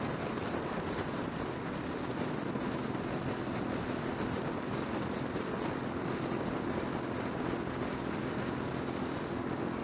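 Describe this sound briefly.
Motorcycle cruising at steady highway speed: a constant rush of wind and road noise with a low engine hum underneath.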